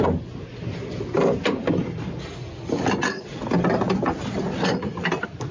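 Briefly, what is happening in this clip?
Glass dishes and lids clinking and knocking against each other and the plastic bin as they are handled, in a string of separate strikes.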